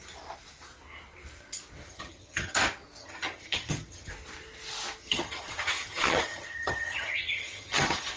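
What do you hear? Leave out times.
Kitchen handling sounds: irregular clicks and knocks of utensils and containers being set down and moved, a dozen or so separate taps.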